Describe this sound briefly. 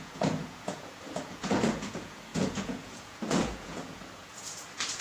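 Plastic wardrobe doors being handled and fitted onto a plastic cabinet tier: a series of irregular knocks and clacks of plastic on plastic.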